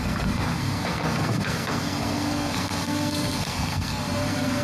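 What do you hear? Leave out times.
Volvo EC210 tracked excavator's diesel engine working under load with a whine now and then, as its bucket rips out brush and tree roots. Wood cracks and snaps throughout.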